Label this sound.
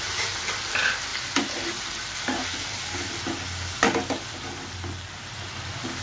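frying pan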